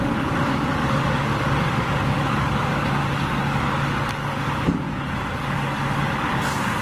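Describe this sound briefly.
Diesel engine of a 2007 Freightliner M2 dump truck idling steadily as its dump body is lowered.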